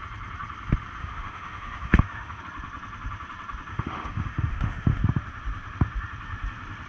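ATV engines idling with a steady hum and an uneven low rumble, broken by a few sharp clicks, the loudest two near the start and about two seconds in.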